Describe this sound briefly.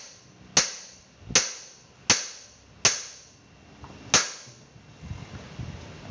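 Metal-on-metal blows from a hand tool striking a part on a car's underside.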